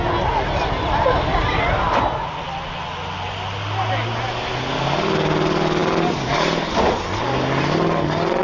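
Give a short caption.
Rough-course truck engine revving and accelerating.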